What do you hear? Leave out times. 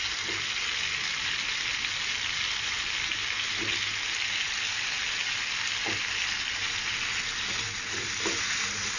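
Diced chicken and prawns sizzling steadily in oil in a flat pan as shredded cabbage is stirred in. A wooden spatula taps and scrapes against the pan.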